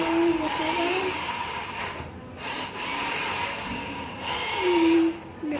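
Small electric motor of a battery-powered remote-control toy car whirring in spurts as it is driven about, its pitch rising and falling, dropping away briefly twice.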